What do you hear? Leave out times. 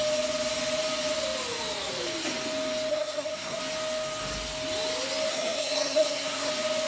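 Handheld electric fogger's motor running with a steady high whine.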